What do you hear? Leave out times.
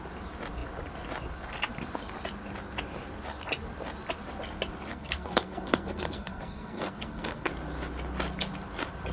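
Close-miked chewing and crunching of crispy lechon belly (roast pork belly with crackling skin), with many sharp crackles scattered through.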